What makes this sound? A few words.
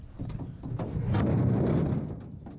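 camera handling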